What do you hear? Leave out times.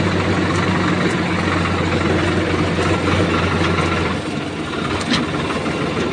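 Swaraj 744 tractor's three-cylinder diesel engine running steadily, heard from the driver's seat.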